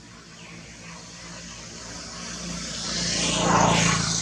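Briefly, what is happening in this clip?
An engine passes by.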